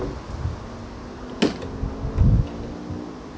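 One sharp metallic click about one and a half seconds in, with a short ring after it, then a softer low knock, as the telescopic shaft of an electric trolling motor is slid up and clamped at a new height in its stern mount.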